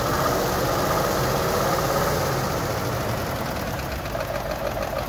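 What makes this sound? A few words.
truck engine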